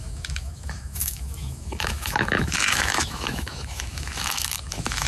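A cat crunching and chewing food from a bowl. About one and a half seconds in comes a cluster of sharp clicks, the loudest sounds here, as a bowl of fish is set down on the ground beside it, followed by a brief rustle.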